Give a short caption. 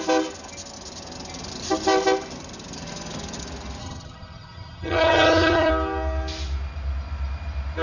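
Union Pacific diesel freight locomotive sounding its multi-chime air horn.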